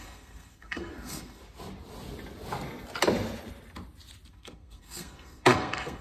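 A few sharp clicks and knocks with faint scraping, from a screwdriver in the spark plug hole of a Briggs & Stratton V-twin mower engine being turned over slowly by hand to find top dead centre. The loudest clicks come right at the start and about five and a half seconds in.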